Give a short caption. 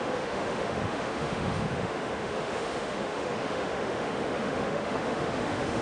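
Ocean surf.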